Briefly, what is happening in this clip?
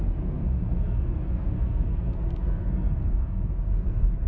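Car driving on a snowy, slushy road, heard from inside the cabin: a steady low engine and tyre rumble.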